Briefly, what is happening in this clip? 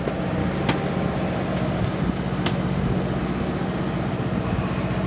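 Sportfishing boat's engine running at a steady low hum, over a wash of wind and sea noise, with a few faint ticks.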